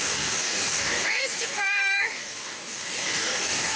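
Continuous rush of water from water-park play features, with a child's high-pitched calls about one and a half seconds in, the last one held for about half a second.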